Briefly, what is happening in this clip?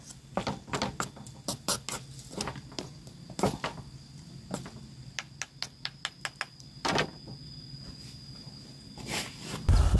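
Food-preparation handling: scattered light clicks and knocks of utensils.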